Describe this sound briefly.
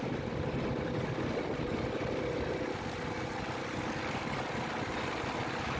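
ATV engine running while under way, its pitch wavering and rising as the rider changes speed, over steady rushing noise.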